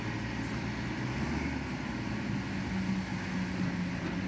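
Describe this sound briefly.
Heavy diesel engine of a large construction machine running steadily, its pitch rising and falling as it works.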